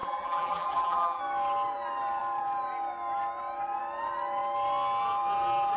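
Police siren wailing, its pitch sweeping slowly up and down, over several steady held tones.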